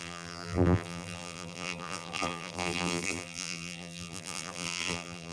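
A metal ladle stirring liquid spinach kanji in a steel pot, clinking and scraping against the pot's sides. A dull thump comes about a second in and a sharp clink a little later.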